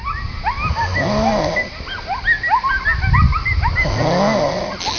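A chorus of animal calls begins suddenly out of silence: many short chirps that rise and fall, layered over several deeper, drawn-out calls.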